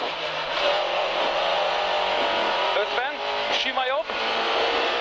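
Lada 2107 rally car's engine heard from inside the cabin, pulling hard at high revs with a fairly steady pitch, over loud road and cabin noise, as the car accelerates along a short straight between corners.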